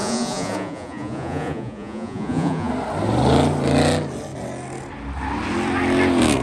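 Muscle-car engines revving hard and repeatedly during burnouts and donuts, the engine note climbing and dropping over and over with the hiss of spinning tires. The loudest surges come about three seconds in and again near the end.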